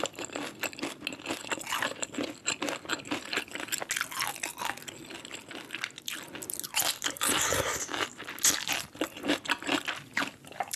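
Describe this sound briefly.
Close-up crunching and chewing of crispy breaded fried chicken, with crackling bites of the crust.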